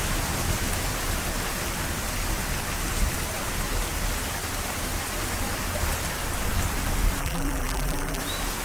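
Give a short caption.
Steady heavy rain in a thunderstorm.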